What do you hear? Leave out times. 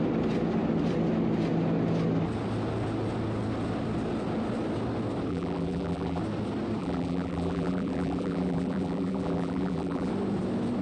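Burmeister & Wain double-acting two-stroke marine-type diesel engine of 1932 running, a loud, steady mechanical clatter with an even rhythm.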